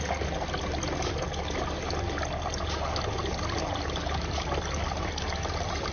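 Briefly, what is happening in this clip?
A small tiered garden fountain with water trickling from its spouts and splashing steadily into a stone basin.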